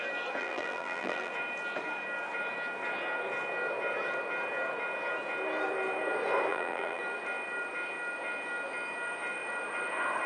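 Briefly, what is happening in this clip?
Coaster commuter train's bi-level cars rolling past on the station track and away, with steady high-pitched ringing tones held throughout.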